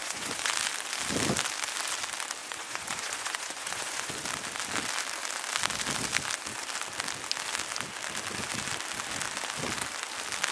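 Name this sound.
rain, jet engine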